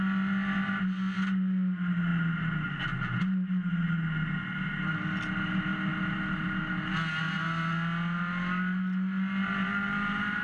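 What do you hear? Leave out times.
Race car engine heard from inside the stripped, roll-caged cockpit, running hard at high revs.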